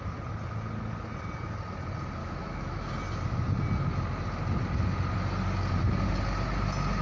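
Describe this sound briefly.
Diesel engine of a container tractor-trailer running as the rig manoeuvres slowly across the yard.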